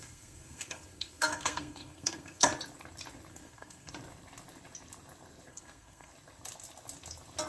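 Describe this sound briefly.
Batter-coated bread pakora deep-frying in hot oil in a steel pot with a steady sizzle.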